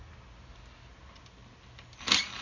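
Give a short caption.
Screws being backed out of a mold box with a driver.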